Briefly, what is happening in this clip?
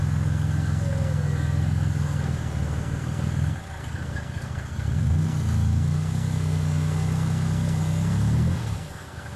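Off-road buggy's engine revving up and down over and over as it works through deep mud.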